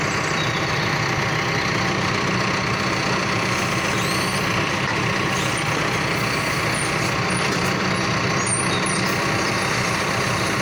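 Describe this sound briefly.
John Deere 6115M tractor's diesel engine running steadily, powering the trailer's hydraulic timber crane.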